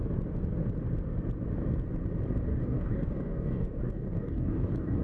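Motorcycle engine running steadily under heavy wind noise on the rider's microphone.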